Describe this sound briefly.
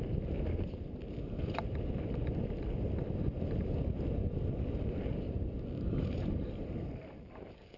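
Wind buffeting a helmet-mounted camera and mountain bike tyres rumbling over a dirt trail at speed.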